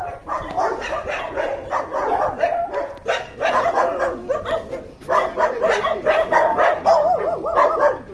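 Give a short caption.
An Indian dog barking rapidly and without pause.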